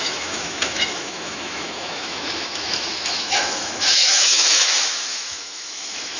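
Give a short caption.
Firework rocket going off.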